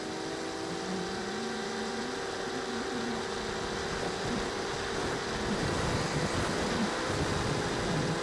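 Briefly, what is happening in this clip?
Mogo250 mini quadcopter's SunnySky 2300 brushless motors and propellers whining in flight, heard from the onboard camera: several close pitches that shift a little with throttle.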